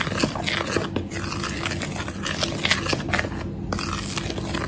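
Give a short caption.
Metal spoon stirring a dry flour coating mix in a plastic bowl: a steady run of irregular soft scrapes and crunches.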